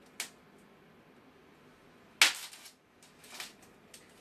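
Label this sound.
foam box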